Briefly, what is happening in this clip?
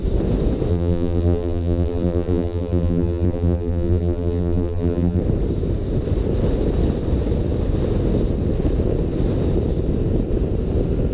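Steady, loud wind buffeting the microphone of a camera riding on a moving motor scooter.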